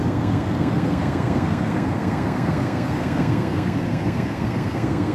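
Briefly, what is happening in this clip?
Heavy water flow rushing through and over the weir of a canal diversion dam: a steady, unbroken rushing noise.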